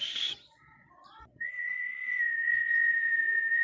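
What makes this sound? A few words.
whistle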